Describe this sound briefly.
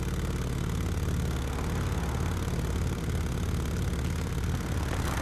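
Touring motorcycle engine running steadily, heard from the rider's seat behind the windshield.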